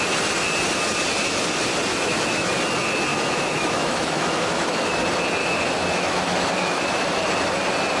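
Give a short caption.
High-expansion foam generators discharging, a steady rushing noise of air and spray with a faint hum from the generators' fans.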